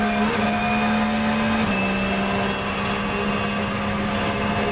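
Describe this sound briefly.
Porsche 911 GT3 R race car's 4.0-litre flat-six at full throttle, heard from inside the cockpit.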